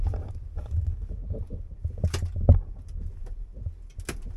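Footsteps and scuffing on the rock floor of a cave, with low thumps of movement and two sharp scrapes, about two and four seconds in.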